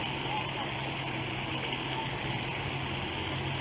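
Steady splashing wash of a pond's spray fountain, with a constant low hum beneath it.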